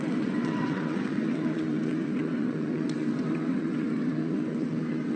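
A steady low-pitched noise that holds an even level throughout, with no distinct events.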